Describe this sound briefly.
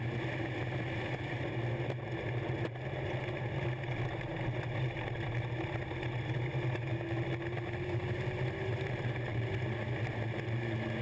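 A Legends race car's Yamaha motorcycle-derived engine running hard at racing speed, heard loud from inside the cockpit.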